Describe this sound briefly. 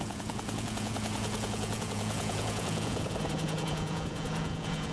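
A Bell Huey-type utility helicopter with a two-bladed main rotor lifts off and climbs overhead, loud with a steady rhythmic rotor beat and engine whine.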